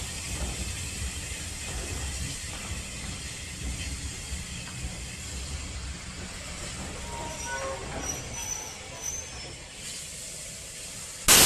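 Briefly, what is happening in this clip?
Steam locomotive 34007 Wadebridge, an unrebuilt Bulleid West Country class pacific, and its coaches moving away, with a steady hiss of steam and wheels clicking over rail joints slowly fading.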